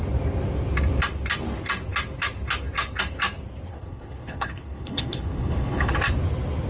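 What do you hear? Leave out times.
Homemade steel lever tool for cracking and scooping out kepayang (pangi) seeds being worked by hand, making sharp clicks: one.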